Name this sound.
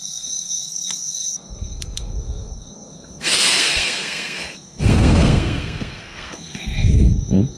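cricket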